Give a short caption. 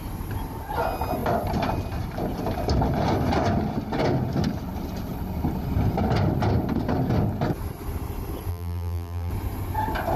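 Heavy construction machinery at work: a deep engine drone with a few sharp knocks.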